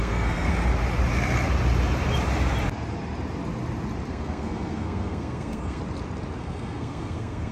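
Road traffic on a city street: vehicle engines rumbling with tyre noise. About two and a half seconds in it drops suddenly to a quieter, steady background hum of traffic.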